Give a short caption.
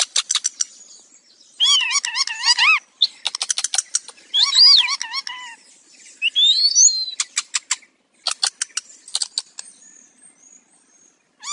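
Rose-ringed parakeets (Indian ringnecks) chattering to each other: quick runs of sharp clicks, rising and falling whistles, and wavering warbled calls, in bursts separated by short pauses.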